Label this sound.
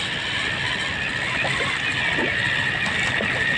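fishing reel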